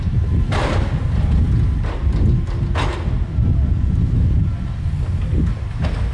traffic, construction site noise Kunsthalle Mannheim